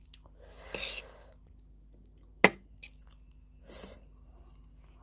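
Close-up mouth sounds of a person eating instant noodles: a few short, wet chewing bursts. About two and a half seconds in comes a single sharp click, the loudest sound.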